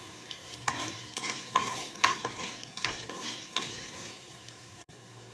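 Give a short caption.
Chana dal and urad dal sizzling in hot oil in a granite-coated pan, browning for the chutney's tempering, while a perforated metal ladle stirs them with repeated scrapes and clicks against the pan.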